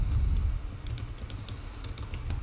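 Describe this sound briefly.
Computer keyboard typing: a run of quick, irregular key clicks over a low background hum.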